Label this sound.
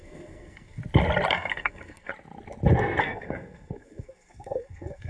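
water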